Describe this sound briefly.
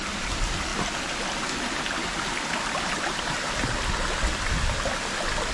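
Shallow stream trickling over rock slabs and stones, a steady rush of running water.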